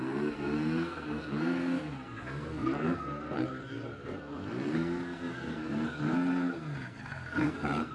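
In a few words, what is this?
motorcycle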